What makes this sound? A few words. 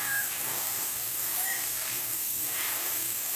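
cat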